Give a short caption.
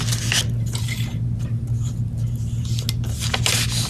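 Fiskars sliding paper trimmer with a freshly sanded blade cutting through a sheet of paper.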